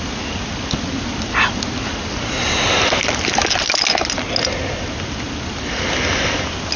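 Small metal gear scraping and clinking for about two seconds, with quick sharp clicks, starting a few seconds in; a fainter scrape follows near the end.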